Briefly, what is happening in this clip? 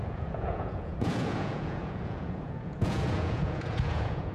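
Aerial firework shells bursting overhead.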